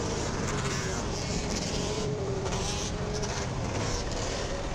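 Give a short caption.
Suzuki LT-Z400 sport quad's single-cylinder four-stroke engine revving up and down as it is ridden, under heavy wind noise on the camera's microphone.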